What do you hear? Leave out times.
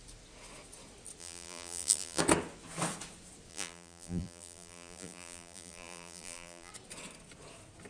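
Small wooden parts of a handmade miniature guillotine clicking and knocking as its blade block is handled and fitted between the uprights. The knocks are faint and scattered.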